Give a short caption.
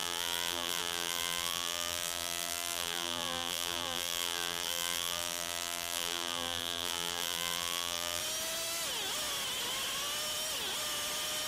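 Radio-controlled model racing car's small two-stroke engine, heard close up from on board. It revs up in long rising whines and drops sharply off the throttle, over and over through the laps.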